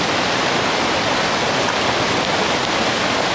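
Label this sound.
river rapids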